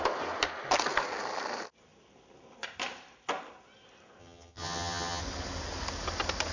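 Skateboard wheels rolling over concrete, with sharp clacks of the board popping and landing. The sound cuts off abruptly about two seconds in to a quieter stretch with a few sharp clacks, then loud rolling rumble returns shortly before five seconds.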